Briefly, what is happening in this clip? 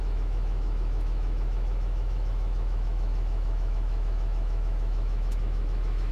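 Diesel engine of a 2007 Peterbilt 335 dump truck heard from inside the cab.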